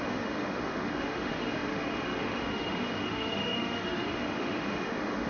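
Steady hiss and low hum of room background noise. A faint high-pitched tone comes in about a second in and fades out about four and a half seconds in.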